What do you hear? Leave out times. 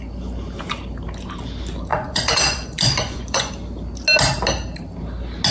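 Metal utensil clinking and scraping against a glass bowl of mac and cheese.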